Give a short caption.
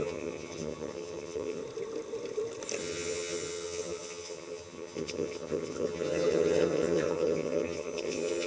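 Scuba diver breathing through a regulator underwater.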